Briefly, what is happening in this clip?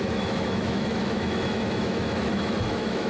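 Jet engines of a KC-135 Stratotanker heard from inside the aircraft: a steady rushing noise with whining tones. The pitch and balance change abruptly several times.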